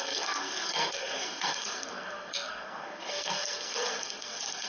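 Silicone basting brush spreading oil over a hot nonstick pan: soft brushing and scraping strokes with a light hiss, and a few sharp taps in the first few seconds.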